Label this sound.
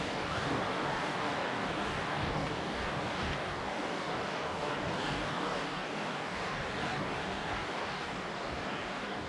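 lake waves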